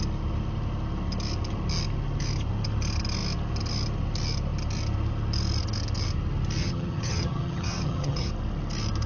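A trolling reel ratcheting in irregular buzzing bursts as a hooked fish fights against the bent rod, over the steady low drone of the boat's outboard motor.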